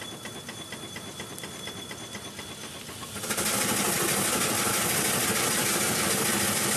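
Reeves 13 HP steam traction engine running with a light, quick, regular beat. About three seconds in, a loud, steady rush of hissing steam starts and carries on.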